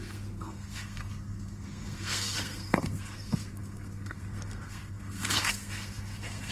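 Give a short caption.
Gloved hands working plastic wiring connectors and harness cables under a car seat: scattered clicks and rustles over a steady low hum.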